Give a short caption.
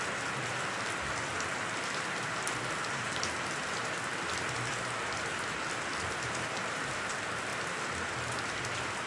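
Steady rain falling on banana plants and leafy trees: an even hiss dotted with many small drop ticks, holding the same level throughout.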